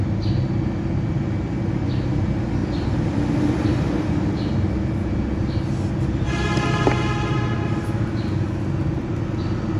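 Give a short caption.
Steady low hum and rumble of room noise.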